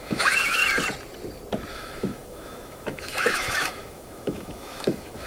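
Near quiet: faint, irregular light knocks from a fishing kayak's hull and gear, with two brief soft hisses about a second and about three seconds in.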